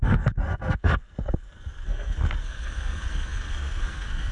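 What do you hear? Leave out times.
Wind buffeting the microphone aboard an outrigger boat underway in choppy sea, a steady heavy rumble with gusts.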